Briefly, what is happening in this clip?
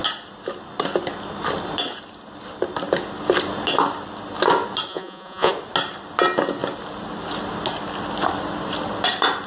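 A metal spoon stirring and scraping through a chopped eggplant salad in a stainless-steel bowl: irregular clinks and scrapes against the bowl, some ringing briefly.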